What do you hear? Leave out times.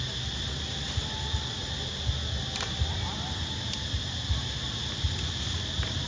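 Insects droning steadily at one high pitch in the forest, over a low rumble with frequent soft thumps from the handheld camera moving about.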